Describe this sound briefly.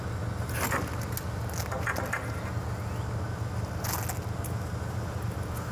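Steady low hum of an idling truck engine. Over it come a few sharp metallic clicks and clacks as the tensioned strap buckles on a trailer's rear tarp curtain are worked loose.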